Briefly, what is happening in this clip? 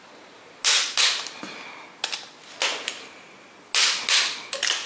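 Torque wrench clicking as cylinder head bolts are brought to 70 ft-lb, with smaller ratcheting clicks as the wrench is worked and reset on each bolt.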